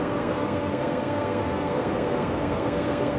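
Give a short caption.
Steady mechanical drone of airport machinery.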